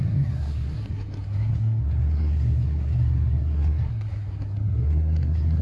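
Range Rover V8 engine and drivetrain heard from inside the cabin while driving: a steady low rumble whose level dips briefly twice, about a second in and again past four seconds.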